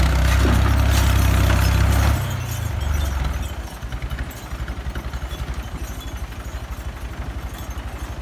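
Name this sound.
tractor engine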